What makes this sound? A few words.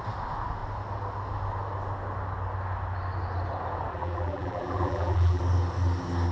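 engine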